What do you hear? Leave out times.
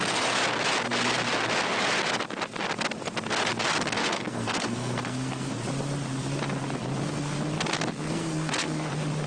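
Race car engine heard from inside the cabin during a lap, its pitch rising under acceleration and dropping briefly several times as the throttle is lifted for the bends, with wind buffeting the microphone.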